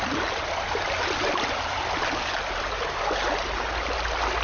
river Drava, Loka - river flow, walking
Starše, Slovenia, 28 September 2014, 13:10